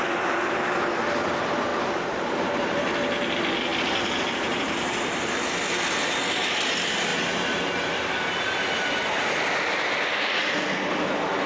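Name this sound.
passenger train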